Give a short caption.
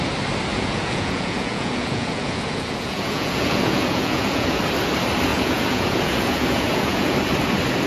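Lionel O-gauge model passenger trains running on three-rail track: a steady rolling rumble and hiss of wheels and motors.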